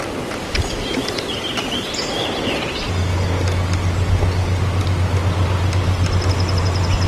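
Rural outdoor ambience: faint bird chirps and a few small clicks, then a steady low hum sets in about halfway through and holds. A fast, high trill comes near the end.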